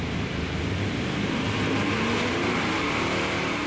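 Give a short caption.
Carbureted 582-cubic-inch big-block Chevy V8 running hard under load on an engine dynamometer, a loud full-throttle dyno pull.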